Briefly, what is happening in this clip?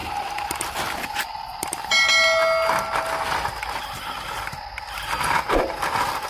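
Toy RC rock crawler's small electric drive motor and plastic gears whining steadily as it tows a toy dump truck on a chain across dirt. Louder surges of gear and tyre noise come now and then.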